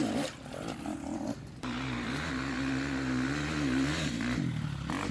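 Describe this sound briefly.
Off-road dirt bike engine revving up and down as it climbs a steep hill.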